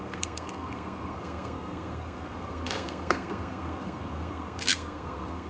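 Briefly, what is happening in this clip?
Small handling clicks and crinkles from a foil packet being turned over on a wooden workbench.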